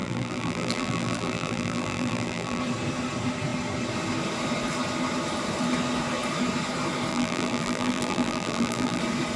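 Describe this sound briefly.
Steady mechanical hum over a constant background din.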